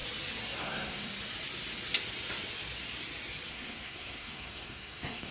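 Steady hiss of steam escaping from a narrow-gauge steam locomotive standing in steam. About one and a half seconds in there is one sharp metallic click.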